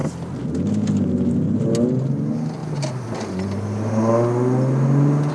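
Volkswagen Corrado's VR6 engine accelerating, heard from inside the cabin: the engine note rises, drops back at a gear change about two and a half seconds in, then rises again.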